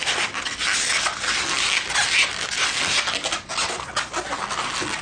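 Long black latex modelling balloon being twisted into small pinch twists by hand: continuous scratchy rubbing of latex against latex.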